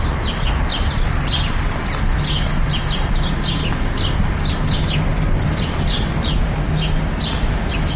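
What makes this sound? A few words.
tram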